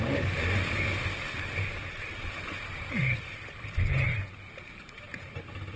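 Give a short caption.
Yamaha SuperJet stand-up jet ski on the move: water rushing and splashing against the hull.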